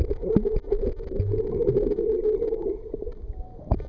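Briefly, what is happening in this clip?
Water heard through the microphone of a waterproof Kodak Playsport Z5 camera held at and below the surface: a muffled, low rumbling and gurgling of water moving against the camera, with a few sharp knocks.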